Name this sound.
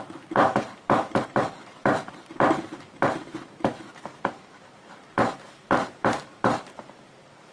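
oil pastel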